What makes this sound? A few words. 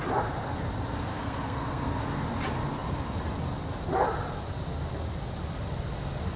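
animal call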